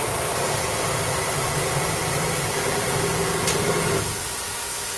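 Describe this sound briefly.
Wet bench robot transfer arm's drive motors humming with several steady tones over a hiss as the arm lowers the wafer carrier into the quick-dump rinse tank.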